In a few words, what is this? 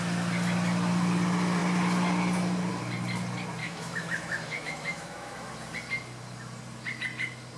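bulbul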